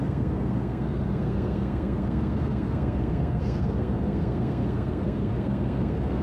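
Steady low drone and hum of a large cruise ship's engines and machinery as the Azamara Pursuit moves past.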